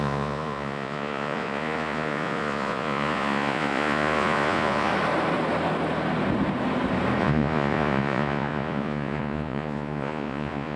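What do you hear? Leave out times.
1962 AEC Mammoth Major lorry's diesel engine heard from inside the cab while driving, its note rising and falling several times as it accelerates and eases off, with a steady high whine alongside.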